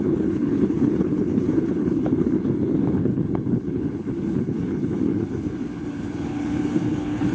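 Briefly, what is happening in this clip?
Yamaha R1's crossplane inline-four engine running hard at racing speed, with wind rush on the microphone.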